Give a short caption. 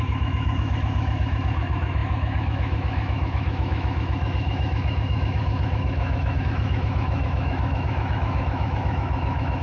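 A 1999 Cadillac Seville STS's Northstar V8 idling just after a cold start.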